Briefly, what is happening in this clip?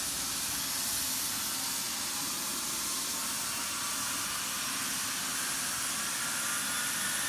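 Eurocopter EC135 helicopter's twin turbine engines and rotor running on the ground before lift-off: a steady turbine whine and rush, with the whine's pitch rising slowly.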